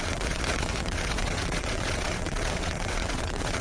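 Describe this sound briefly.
Rumble and wind buffeting on a mountain bike camera's microphone as the bike rides a rough forest singletrack, with frequent knocks and rattles from the bumpy ground.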